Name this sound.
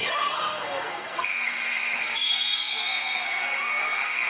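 buzzer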